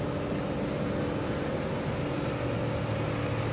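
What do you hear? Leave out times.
John Deere tractor's diesel engine working on a maize silage clamp, running steadily under load as it drives over the pile.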